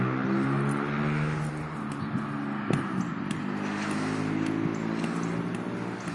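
A leather football being juggled on the feet: several short taps of foot on ball, the clearest about halfway through, over a steady low hum.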